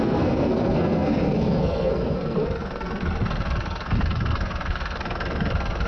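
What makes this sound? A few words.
freight train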